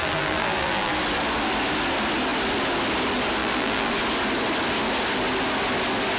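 A pack of stock cars racing past at speed, their engines blending into one loud, steady din, with engine notes faintly rising and falling.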